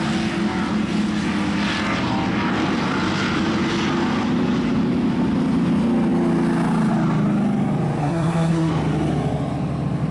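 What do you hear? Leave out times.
Super Street stock car engines racing on a short oval, several cars at once. Their engine pitch rises and falls again and again as they accelerate and pass.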